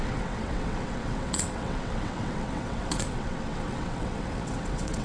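Computer mouse clicking: one click, another about a second and a half later, then a quick run of clicks near the end, over a faint steady hum.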